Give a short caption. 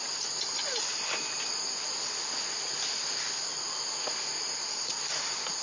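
Steady high-pitched drone of an insect chorus, with a few faint clicks scattered through it.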